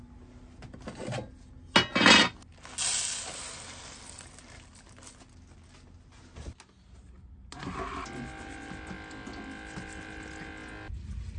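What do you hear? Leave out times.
Rice being washed in an aluminium mess tin at a small stainless camper sink: water runs and pours, with clinks and knocks of the tin and utensils.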